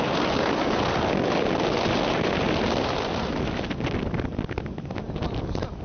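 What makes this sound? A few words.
wind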